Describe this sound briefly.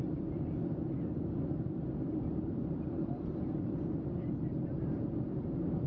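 Steady low roar of a Boeing 737-700's jet engines and airflow heard inside the cabin in flight.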